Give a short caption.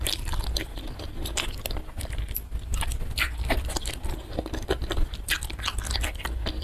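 Close-miked mouth sounds of a person chewing a mukbang meal of spiced chicken feet, rice and young jengkol eaten by hand: wet crunching and sharp mouth clicks keep up throughout.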